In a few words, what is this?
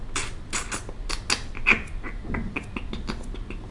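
clicks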